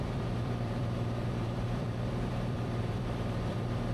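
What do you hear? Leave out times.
Cessna 182's engine and propeller running steadily in cruise, heard inside the cabin as an even drone with a low hum.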